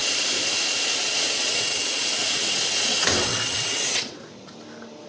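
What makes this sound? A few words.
cordless drill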